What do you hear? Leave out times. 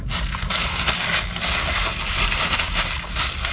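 Food packaging crinkling and rustling in someone's hands.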